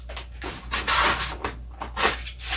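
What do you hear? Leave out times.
Soft rustling of paper as a picture book's page is turned, in several short brushes.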